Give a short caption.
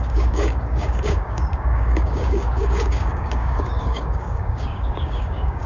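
Scattered sharp clicks and rustles of pumpkin stems being cut with a small hand tool and dead vines being handled, over a steady low rumble.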